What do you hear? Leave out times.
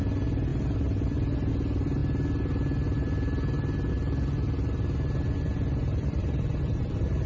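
Helicopter cabin noise from inside the cockpit in flight: the engine and rotor make a loud, steady drone with a thin, steady high whine over it.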